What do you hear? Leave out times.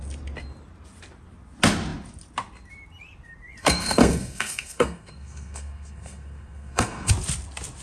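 An axe splitting firewood on a chopping stump.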